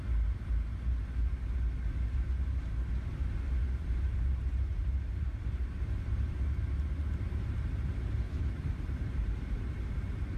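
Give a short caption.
Cabin sound of a Boeing 717-200 at takeoff thrust, its rear-mounted Rolls-Royce BR715 turbofans running over a heavy rumble from the wheels rolling down the runway.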